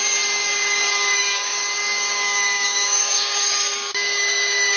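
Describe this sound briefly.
Handheld trim router running at high speed while routing wood, a steady high whine over a hiss.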